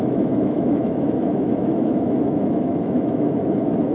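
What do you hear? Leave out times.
Jet airliner cabin noise: the steady, loud, dull rush of the engines and airflow heard from inside the cabin.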